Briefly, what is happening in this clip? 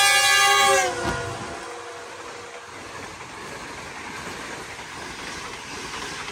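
Pakistan Railways express passenger train passing at speed behind a GE U20 diesel-electric locomotive. First comes the engine's low rumble.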